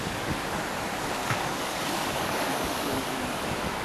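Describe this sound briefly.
Swift river current rushing around a drifting boat in a steady noisy wash.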